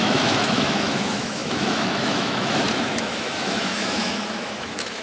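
Ice hockey arena ambience on the broadcast feed: a steady crowd noise, with a couple of sharp clicks.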